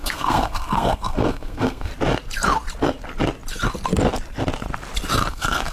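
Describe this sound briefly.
Close-miked biting and chewing of frozen ice: a dense run of crisp crunches and cracks as the ice breaks between the teeth, with wet mouth sounds.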